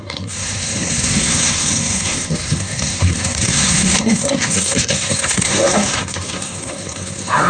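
Small electric motor of a remote-control toy mouse whirring, with clicks and scrapes as a dog mouths it. Near the end a short voice-like sound slides downward in pitch.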